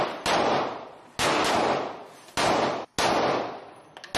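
Gunshots fired one at a time, about six shots spaced half a second to a second apart, each sharp crack followed by a long echo in the enclosed indoor firing range.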